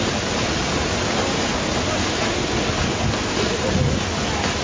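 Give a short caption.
Water jet from the Merlion statue's mouth falling into the bay: a steady rushing splash.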